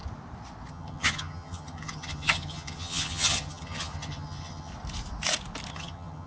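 Packaging crinkling and rustling in irregular crackles as a new bow saw blade is unwrapped by hand, over a steady low rumble.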